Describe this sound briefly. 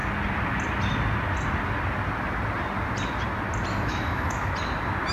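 Blue jay calling.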